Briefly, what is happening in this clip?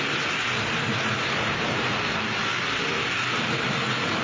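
Toy bullet train running around a plastic oval track: a steady, unbroken mechanical running noise from its motor and wheels.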